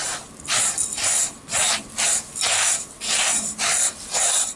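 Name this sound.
food stirring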